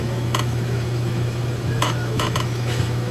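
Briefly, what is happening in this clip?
Low steady hum of a spinning electric potter's wheel, with a scatter of short clicks and scrapes as a flexible metal rib smooths a porcelain spout.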